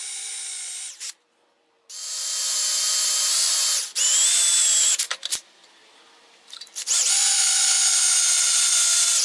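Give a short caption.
Side cutters snapping the points off nails, several sharp snaps.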